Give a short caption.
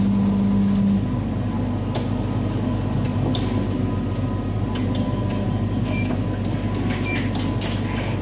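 Cornley K-Lite 3 electrolyte analyzer working through a QC sample test.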